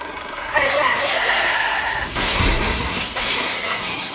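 Vehicle skidding sound with rough motor-like running noise. About a second in, a high squeal holds for about a second and a half, then a heavy thud with a rush of noise follows before it fades.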